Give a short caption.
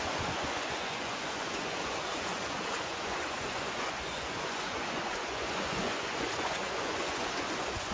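Small ocean waves washing steadily over shallow surf at the shoreline, with wind buffeting the microphone now and then in low gusts.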